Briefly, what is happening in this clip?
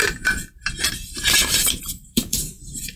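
Small hand tools and a plastic screwdriver-bit case handled against a metal amplifier case.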